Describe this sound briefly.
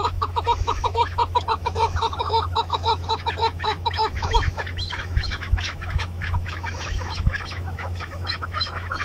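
Chukar partridges calling.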